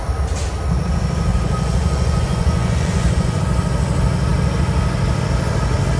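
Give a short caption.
Kansas City Southern diesel-electric locomotive running as it rolls past with freight cars: a steady, heavy low rumble of the diesel engine mixed with wheels on the rails.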